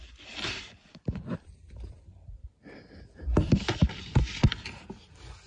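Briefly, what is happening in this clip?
Handling noise from a phone held right against a small child's hair and face: rubbing and scraping with scattered clicks.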